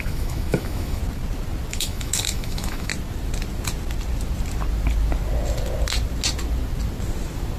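Shell of a sauce-coated boiled shrimp cracking and tearing as it is peeled by hand, with sharp crackles about one and a half seconds in and again twice about five and a half seconds in.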